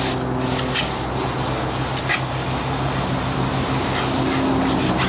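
Garden hose nozzle spraying with a steady hiss, the water spattering on the lawn and the dog, with a few short sharp ticks scattered through it. A steady low hum runs underneath.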